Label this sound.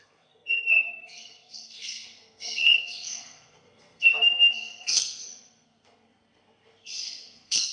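bulbul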